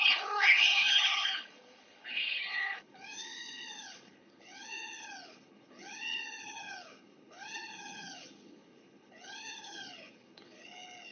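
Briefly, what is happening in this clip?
A cat meowing over and over. It opens with two longer, wavering meows.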